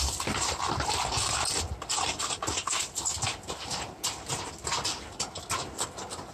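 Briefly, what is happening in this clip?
A mule's hooves stepping on gravelly, muddy ground as it walks about.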